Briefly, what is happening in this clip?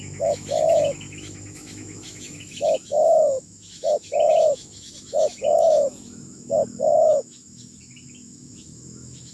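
Spotted doves cooing.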